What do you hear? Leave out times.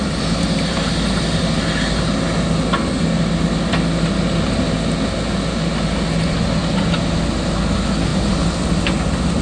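JCB backhoe loader's diesel engine running steadily under load while the backhoe digs, with a few light knocks scattered through from the arm and bucket.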